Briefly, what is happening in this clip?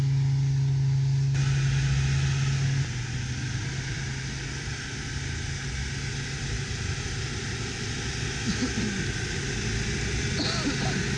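Land Rover Discovery TD5's five-cylinder turbodiesel engine running at steady high revs as the truck ploughs through deep snow.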